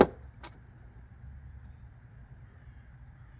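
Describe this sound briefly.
A handful of sharp snips and clicks from small side cutters trimming the stranded end of a wire.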